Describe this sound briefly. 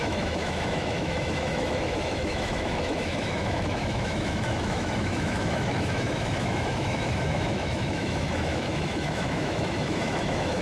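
Loaded freight train of covered hopper wagons rolling past close by, its steel wheels running steadily over the rails, with a faint steady high ringing above the noise.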